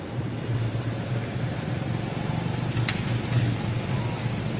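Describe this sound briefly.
A steady low engine-like hum under outdoor background noise.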